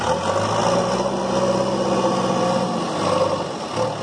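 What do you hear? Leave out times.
JCB backhoe loader's diesel engine revving up and easing off again and again as the front bucket digs and lifts sand.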